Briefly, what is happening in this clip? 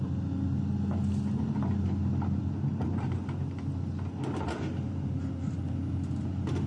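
LiuGong crawler excavator's diesel engine running steadily.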